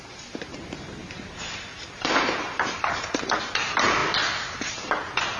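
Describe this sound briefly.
Table tennis ball clicking off rackets and table in a rally: a quiet start with a couple of taps.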